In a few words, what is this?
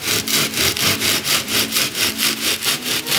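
knife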